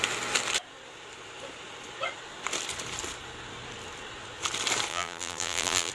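A steel pot of instant noodles at a rolling boil, making a bubbling hiss. The hiss drops away suddenly about half a second in and comes back near the end. A few faint bird chirps sound in the quieter stretch between.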